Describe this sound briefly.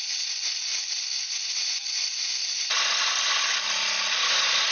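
Wood lathe spinning a long wooden spindle.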